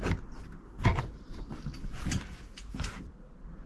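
Hatch lid of a kayak's front storage hatch being pressed and seated onto its plastic rim by hand: four short knocks and clicks about a second apart, with faint handling noise between them.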